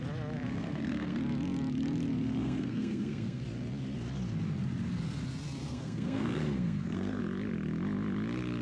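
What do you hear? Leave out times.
Enduro motorcycle engines revving, their pitch rising and falling again and again with the throttle.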